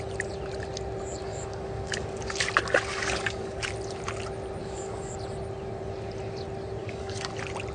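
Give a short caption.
Hands groping and sloshing in shallow muddy water: small irregular splashes and squelches.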